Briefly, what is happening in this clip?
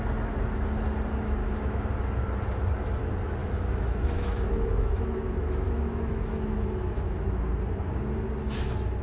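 Diesel engine of a 2007 New Flyer D40LF city bus, heard from inside the passenger cabin.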